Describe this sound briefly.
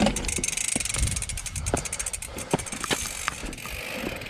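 Mountain bike rolling down bare rock, with knocks and rattles from the wheels and frame over the bumps.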